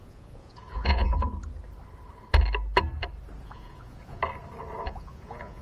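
Landing net with a caught herabuna being lifted out of the water and set down on a wooden pier. There are handling thumps, then a sharp knock about two seconds in, followed by a few lighter knocks.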